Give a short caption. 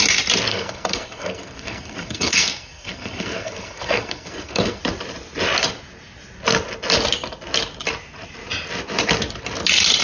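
Metal diecast toy cars clattering against one another as the pile is shoved along, with many quick irregular clicks and knocks and a few louder clusters. Some cars tip into a plastic funnel.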